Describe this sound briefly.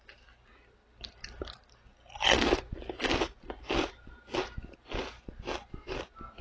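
Crisp fried pork rinds (chicharon) being eaten close to the microphone.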